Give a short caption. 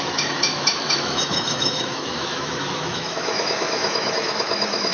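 Metal lathe turning a tractor differential case, a steady mechanical rumble.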